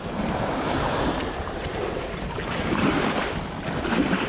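Small surf waves washing up and draining off a sandy beach, with wind buffeting the microphone.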